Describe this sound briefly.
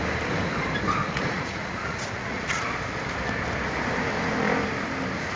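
Steady road traffic noise from cars and trucks passing on the street alongside.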